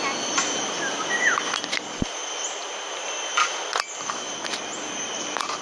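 Steady high insect drone, with about half a dozen sharp clicks and knocks scattered through it, the loudest about four seconds in.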